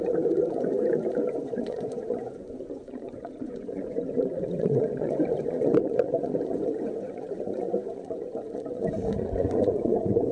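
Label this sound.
scuba regulator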